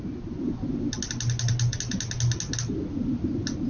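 Computer keyboard typing: a quick, even run of keystrokes, about ten a second for under two seconds, then a single keystroke near the end.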